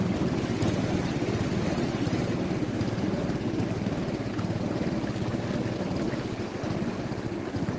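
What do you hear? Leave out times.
Rushing water of shallow river rapids around boulders, with the steady drone of a small boat engine underneath.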